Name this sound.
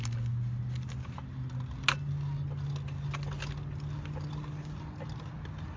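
engine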